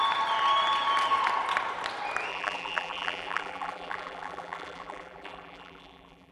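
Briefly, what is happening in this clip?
Audience applauding, with long high cheers over the clapping.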